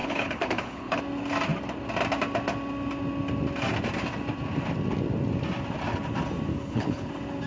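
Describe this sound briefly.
Cat 428F backhoe loader digging a trench in stony ground: its diesel engine runs steadily while the backhoe bucket scrapes and crunches through rock and soil in repeated bouts of cracking clatter.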